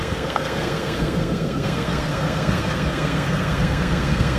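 A vehicle engine idling: a steady low hum.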